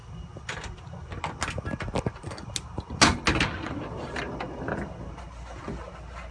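A scatter of short knocks and clicks, with one loud sharp bang a little over two and a half seconds in.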